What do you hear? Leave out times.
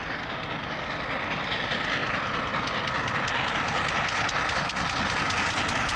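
LNER A4 Pacific steam locomotive 60009 working hard as it hauls a train of coaches toward the listener.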